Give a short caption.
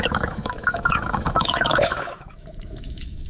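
Water sloshing and gurgling. Scattered clicks come first.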